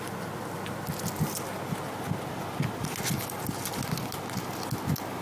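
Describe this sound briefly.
Guinea pig chewing fresh grass up close.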